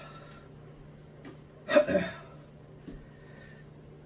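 A man breathing hard with one loud, short vocal outburst about two seconds in, a reaction to the burn of an extremely hot sauce in his mouth.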